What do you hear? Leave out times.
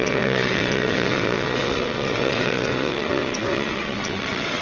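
Motor scooter engine pulling away and speeding up, its pitch rising.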